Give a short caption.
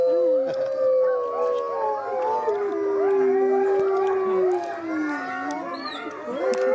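Several wolfdogs (wolf–dog hybrids) howling together in a chorus: long, overlapping calls that rise and fall in pitch.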